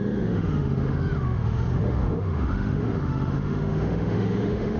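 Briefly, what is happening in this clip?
Triumph Daytona 675's three-cylinder engine riding through city traffic, with wind noise.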